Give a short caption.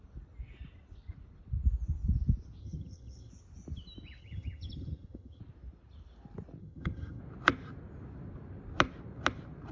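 Food-preparation sounds: water sloshing in a bowl as raw chicken pieces are handled.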